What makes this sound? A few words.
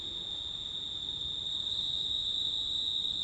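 cricket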